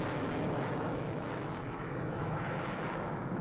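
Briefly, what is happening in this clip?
Jet noise from a Sukhoi Su-27 Flanker's two turbofan engines during a display pass.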